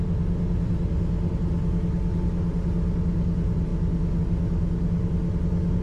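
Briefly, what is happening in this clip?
Twin Volvo Penta D4 diesel engines with IPS drives running steadily at about 2000 rpm under way, a constant low drone with no change in pitch.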